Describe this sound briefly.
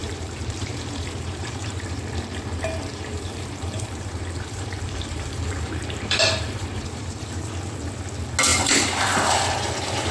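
Chicken curry frying in an aluminium kadhai, with a steady low hiss.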